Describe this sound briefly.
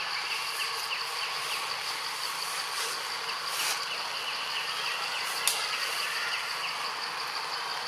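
Forest insects buzzing steadily, with a continuous high-pitched drone and a faint fast pulsing chirp beneath it, over a soft rushing background. A few faint sharp clicks stand out.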